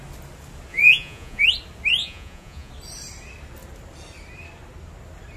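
Caged cucak ijo (greater green leafbird) singing: a downward-sliding whistle at the start, then three loud, quick rising whistles about half a second in, followed by softer chirps.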